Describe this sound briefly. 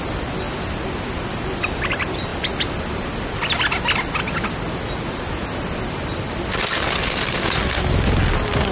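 Steady high-pitched drone of forest insects, with scattered short chirps from stripe-throated bulbuls at a decoy trap-cage.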